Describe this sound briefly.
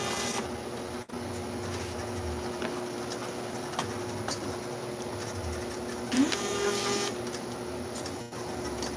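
Automatic jar labeling machine running.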